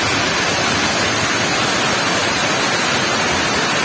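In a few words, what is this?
falling water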